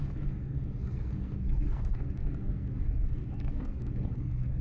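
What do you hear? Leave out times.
Steady low rumble aboard a fishing boat in choppy water: wind and waves lapping against the hull, with scattered small knocks and splashes.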